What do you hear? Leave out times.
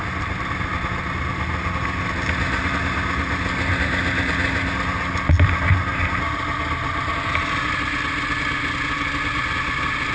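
Snowmobile engine running at trail speed.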